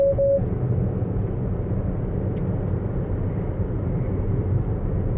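Two short beeps at the same pitch from a Tesla Model S, about a quarter second in: the Autopilot warning to hold the steering wheel. Under them, steady road and tyre noise inside the cabin at about 47 mph.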